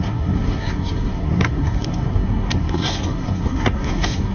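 Trading cards and their packaging being handled: soft rustles and light clicks, with one sharp click about three and a half seconds in, over a steady low background rumble.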